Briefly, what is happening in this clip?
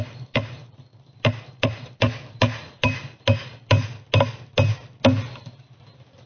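Hammer driving a nail through a wooden crossbar into poles: a run of sharp strikes, four, a short pause.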